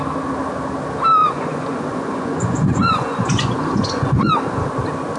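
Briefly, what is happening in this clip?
Geese honking.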